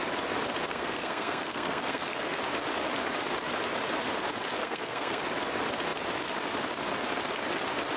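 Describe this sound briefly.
Steady, unbroken hiss of dense noise at an even level, with no changes or pauses.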